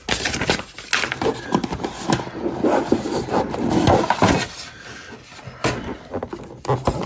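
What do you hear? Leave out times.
Cardboard packaging being handled: a box's insert tray is lifted out, with scattered scrapes, rubs and small knocks.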